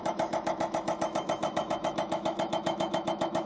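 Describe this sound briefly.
Excavator-mounted hydraulic breaker hammering its chisel into rock with a rapid, even run of blows.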